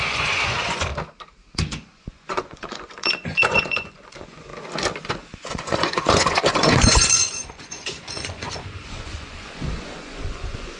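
LEGO 9V train motor and wheels running on plastic track, cutting off abruptly about half a second in as the train stops. Then a string of clicks, knocks and rattles as a plastic yogurt cup and metal spoon are lifted off the wagon and handled, with a louder clatter about six and a half seconds in.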